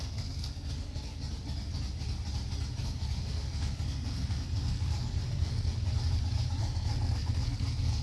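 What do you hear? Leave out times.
1996 Camaro Z28's LT1 V8 idling steadily, warmed up to about 171°F coolant and not overheating, heard close to the engine bay.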